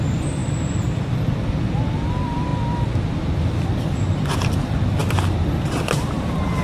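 Outdoor ambience: a steady low rumble with a few faint thin whistles, and a handful of sharp clicks or taps in the second half, the loudest about a second before the end.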